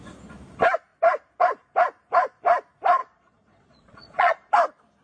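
A dog barking: seven quick barks in a row, about three a second, then a short pause and two more barks near the end.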